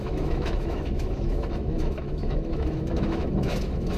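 Rally car engine running hard on a gravel stage, heard from inside the cabin, with scattered sharp clicks and knocks from the loose surface and the car's running gear.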